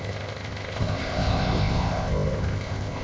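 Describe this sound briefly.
Diesel engine of a Toyota 7FDF20 forklift running, its speed rising and falling as the truck drives and raises its mast.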